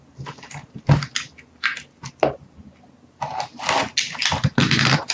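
Cellophane shrink wrap on a sealed hockey card hobby box crinkling and tearing as it is cut and peeled off. It comes in irregular crackly bursts, sparse at first and thicker and louder in the second half.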